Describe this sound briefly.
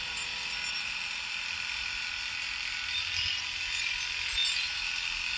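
Electric dog grooming clippers fitted with an attachment comb, buzzing steadily as they clip down a Kerry Blue Terrier's body coat.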